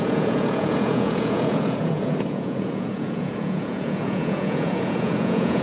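Quarter midget race car engines running together as the cars lap the track, a steady buzzing drone that fades a little midway and then builds again.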